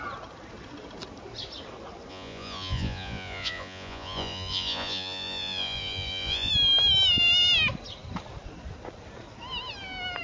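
A cat meowing over and over, a string of high falling calls, with one long drawn-out meow in the middle that is the loudest and ends abruptly.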